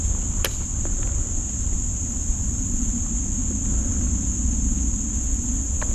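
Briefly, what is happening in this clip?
Steady high-pitched chorus of insects.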